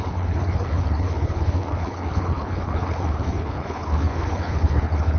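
Steady low rumble of outdoor background noise, rising and falling gently, with no distinct event standing out.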